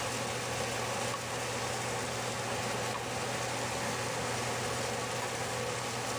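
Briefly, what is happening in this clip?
Rib eye steaks with a balsamic glaze sizzling steadily in a hot frying pan, over a constant low hum.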